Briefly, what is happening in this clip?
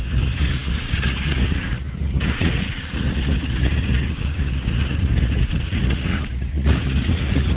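Wind buffeting the microphone of a camera on a mountain bike riding fast down a dirt singletrack, over a steady rumble of the Pipedream Moxie hardtail's tyres and frame on the trail.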